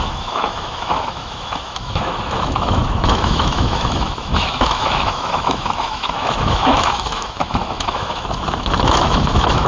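Mountain bike descending a dirt trail at speed: tyres rolling and scrubbing over dirt and rocks, with frequent small knocks and rattles from the bike, and wind rumbling on the microphone.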